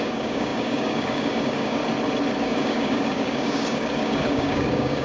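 Steady mechanical hum as a gas forge with furnace-style in-shot burners is fired off. Near the end the burners light, with a faint tick and a swelling low rumble of gas flame.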